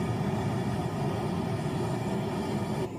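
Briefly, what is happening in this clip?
A loud, continuous rumbling played-back sound, fed straight from a mixing console.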